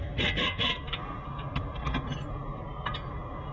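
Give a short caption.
A pneumatic wrench on a front-suspension nut, fired in short bursts.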